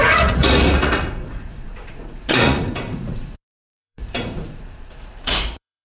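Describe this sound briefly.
Keys jangling and clicking at the padlock of a steel shipping-container door.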